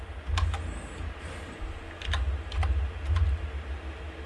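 Typing on a computer keyboard: a few separate, unevenly spaced keystrokes over a faint low rumble.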